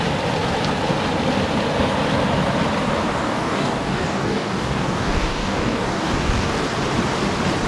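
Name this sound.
stream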